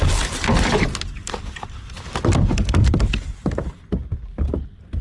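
A flounder flopping in a landing net on a kayak: a wet splashing rush at the start, then a run of sharp knocks and heavy thumps against the kayak, the loudest a little past the middle.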